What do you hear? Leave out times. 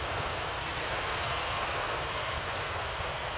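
Boeing C-17 Globemaster III's four turbofan jet engines running as it lands and rolls out.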